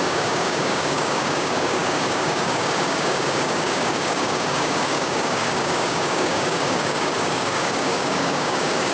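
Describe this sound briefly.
Steady, even rush of running water, unchanging throughout, with no duck calls heard over it.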